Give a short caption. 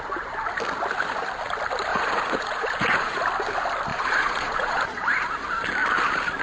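Shallow creek water babbling steadily.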